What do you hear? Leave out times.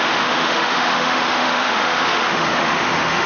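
Steady drone of a helicopter's engine and rotors heard from on board, with a low hum of several steady tones under a rushing noise.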